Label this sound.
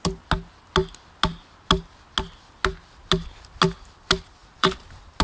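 hatchet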